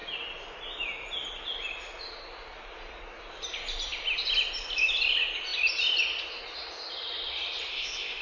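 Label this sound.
birds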